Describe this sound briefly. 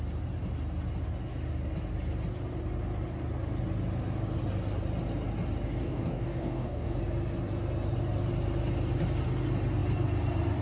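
An MBTA commuter train of double-decker coaches rolls past as it pulls out of the station, wheels running on the rails with a steady low rumble.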